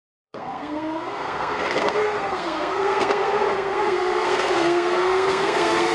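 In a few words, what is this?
race car engine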